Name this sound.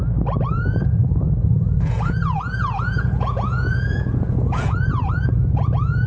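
siren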